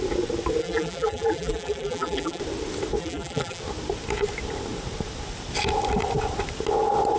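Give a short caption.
Sound picked up underwater inside the LCTR-1 diving robot.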